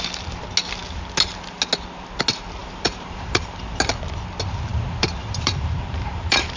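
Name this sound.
hoe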